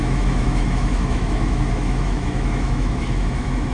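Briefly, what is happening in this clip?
1957 Ford F800 Big Job fire truck's V8 engine idling steadily.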